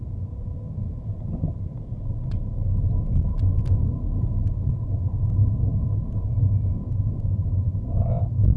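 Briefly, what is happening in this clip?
Low, steady rumble of a car driving slowly, heard from inside the cabin, with a few faint ticks.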